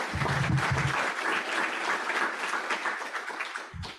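Audience applauding, many hands clapping together, dying away near the end.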